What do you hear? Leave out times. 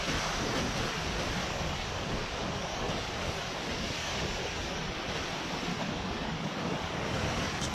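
Sea waves breaking and washing on a rocky shore, a steady noise of surf.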